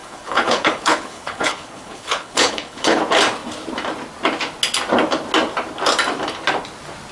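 Irregular metal clicks and clanks, some in quick short runs, from a socket wrench working at a stubborn bolt on the underside of a Craftsman mower's self-propel drive. They stop about six and a half seconds in.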